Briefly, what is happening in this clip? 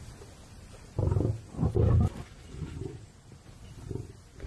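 Lions snarling and growling over a kill, the dominant lion warning others off his food.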